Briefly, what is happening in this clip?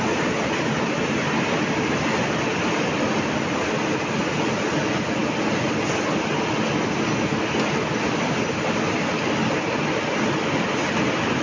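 Hot-rolling mill in operation: steady, loud mechanical running noise of the roller table carrying a red-hot steel bar, with the mill machinery behind it.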